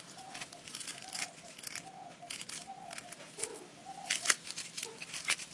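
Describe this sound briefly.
A wooden spatula stirring and scraping dry granulated sugar in a small aluminium pan, giving irregular gritty scrapes and clicks. The sugar is still dry, heating over a very low flame before it melts.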